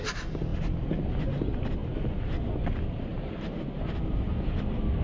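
Wind buffeting the microphone of a moving bicycle, a loud steady rumble, with a few light clicks mixed in.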